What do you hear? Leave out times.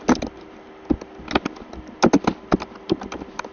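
Typing on a computer keyboard: a quick, uneven run of keystroke clicks as a short phrase is typed.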